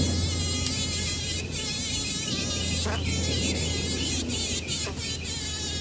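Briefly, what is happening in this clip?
Honey bee caught in a spider web buzzing its wings in a low drone that shifts in pitch as it fights the spider.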